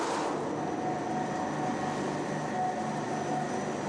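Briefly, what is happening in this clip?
Corrugated sheet roll forming machine: its drive motor spins up with a rising whine and runs steadily with the forming rollers turning.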